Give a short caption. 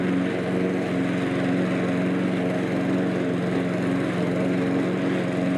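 Cobra MX534SPH petrol rotary mower's Honda engine running steadily under load while the mower cuts grass in side-discharge mode, holding its speed as it powers through the grass.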